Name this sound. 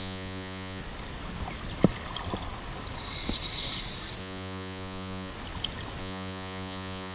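scuba regulator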